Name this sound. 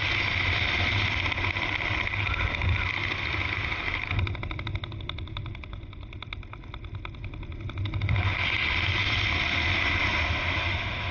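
wind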